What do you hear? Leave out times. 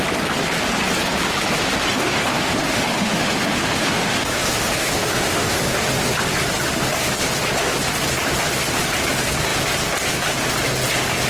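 Golf-ball-sized hail falling with rain, pelting the ground and parked cars: a dense, steady clatter of countless small impacts.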